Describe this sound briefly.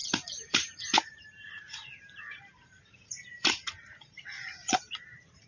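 A large knife chopping through a carp's head on a wooden chopping block, splitting it.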